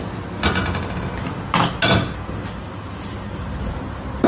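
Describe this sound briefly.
Kitchen clatter of cookware: a string of sharp knocks as a frying pan and utensils are handled and set down on a gas hob.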